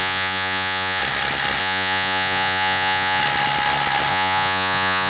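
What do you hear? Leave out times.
Milwaukee M18 Fuel brushless impact driver hammering continuously as it drives an 8-inch lag screw into a wood stump.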